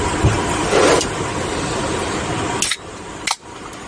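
A few short, sharp clicks and light taps from small objects being handled at a table, over a steady background hiss that drops abruptly about three seconds in.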